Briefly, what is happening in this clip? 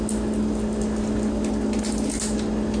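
Dry garlic skins crackling faintly as cloves are peeled by hand, a few short crisp ticks over a steady low hum.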